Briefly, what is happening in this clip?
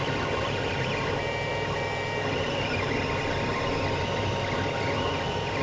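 Creality CR-10 3D printer running a print: the stepper motors whine in short steady tones that start, stop and change pitch as the print head moves, over the steady whir of the hotend cooling fan.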